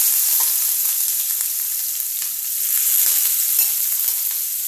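Finely chopped onion sizzling in hot oil just after being added to the pan: a steady hiss with small crackles and pops, loudest at the start.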